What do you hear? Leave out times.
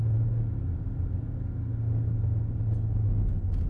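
V6 Chevrolet Camaro engine heard from inside the cabin while driving.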